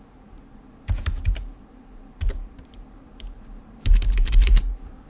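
Typing on a computer keyboard: a few short runs of keystrokes, then a quick flurry of keystrokes about four seconds in.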